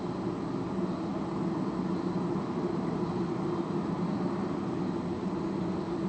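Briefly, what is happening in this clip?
Steady noise of distant city traffic, picked up through a sound mirror's listening horns, with a faint steady high whine above it.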